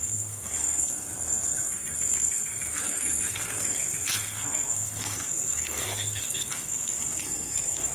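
Insects chirping steadily in a high, pulsing trill, with one sharp click a little past the middle.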